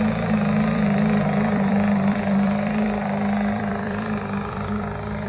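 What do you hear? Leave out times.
Diesel pickup truck engine at full throttle pulling a weight-transfer sled.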